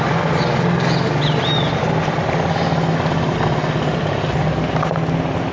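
Street ambience: a steady rumble of a car engine and traffic, with a few high bird chirps about one and a half seconds in and two sharp clicks near the end.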